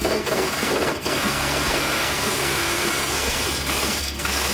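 Craftsman half-inch pneumatic impact gun hammering steadily on a rusted-on bolt that a cordless impact could not shift.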